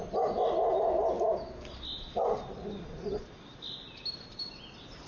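A husky-type puppy snuffling and scratching as it digs its nose and paws into snowy turf, in two loud bursts in the first half, followed by lighter scrabbling. Birds chirp faintly with short repeated high notes.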